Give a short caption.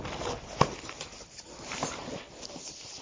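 Handling noise of a folded travel cot as its padded base board is lifted off and set aside.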